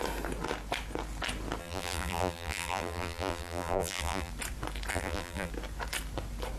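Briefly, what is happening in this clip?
A person biting into and chewing a chocolate-coated, cream-filled dessert, picked up close by a clip-on microphone: repeated crunchy bites and chewing with scattered small clicks throughout.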